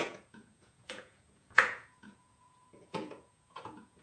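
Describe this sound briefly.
Sharp, irregular clicks and snaps of a No. 11 X-Acto blade cutting clear, hard styrene window parts free of their sprue, about nine in all.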